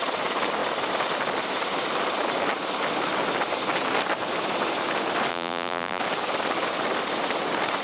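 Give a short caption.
Hovering helicopter: a steady, loud rush of rotor and engine noise, heard from the open cabin door with wind on the microphone.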